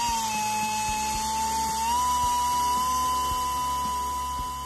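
A small handheld rotary grinder (Dremel-type) spins up sharply and whines steadily as its grinding point smooths out the gouged crank seal bore of a KTM 65 aluminium crankcase. Its pitch rises slightly about two seconds in.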